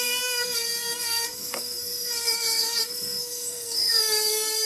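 Rotary handpiece spinning a rubber polishing wheel against the claws of a silver cluster ring, a steady high whine whose pitch sags slowly as the wheel is pressed on. It gets louder about four seconds in.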